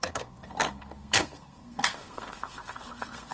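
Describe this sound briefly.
A few light plastic clicks.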